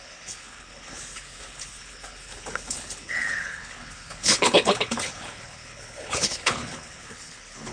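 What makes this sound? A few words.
goat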